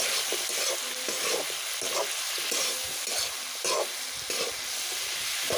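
Chicken and sliced potatoes sizzling in hot oil in a metal kadhai while a spatula stirs them, scraping and knocking against the pan now and then.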